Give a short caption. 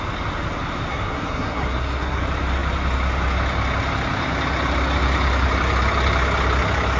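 DAF CF75 310 truck's six-cylinder diesel engine idling steadily.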